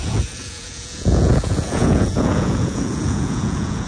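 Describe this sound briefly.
Wind rushing over the microphone of a camera carried along a zip line ride, buffeting in the low range.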